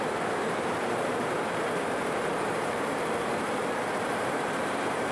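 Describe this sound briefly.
CTA 3200-series 'L' rail cars rolling along the elevated track past the platform: a loud, steady rush of wheel and rail noise.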